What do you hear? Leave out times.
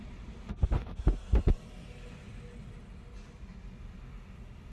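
Low, steady rumble of slow city traffic heard from inside a car.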